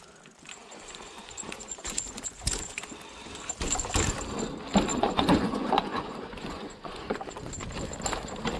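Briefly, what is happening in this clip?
Hardtail e-mountain bike rolling fast down a dry trail: tyres crunching through fallen leaves and the bike clattering over roots and bumps, with rumbling wind on the microphone.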